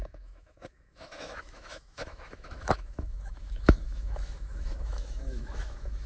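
Footsteps of a person walking briskly through grass and then dry leaf litter, over a steady low rumble of handling noise. Sharp clicks come about two and a half and three and a half seconds in.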